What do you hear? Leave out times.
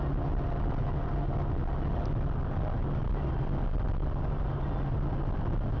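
Steady low rumble of a car on the move, engine and road noise picked up by a dash camera inside the vehicle.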